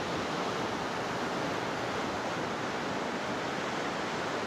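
Steady, even noise of ocean surf breaking on a sandy beach.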